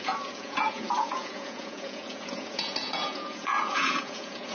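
Stainless-steel mixer-grinder jar and bowl being handled as blanched almonds and soaked poppy seeds go in: a few scattered metal clinks and knocks over a faint sizzle of meat frying.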